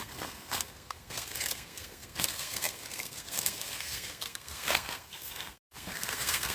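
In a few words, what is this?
rustling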